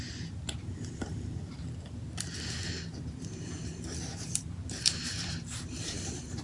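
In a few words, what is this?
craft knife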